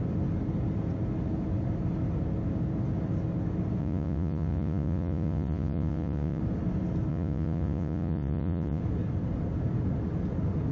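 Steady cabin noise of an Airbus A320 in flight, heard from a window seat over the wing: the jet engines and rushing air make a constant low roar with a steady hum through it.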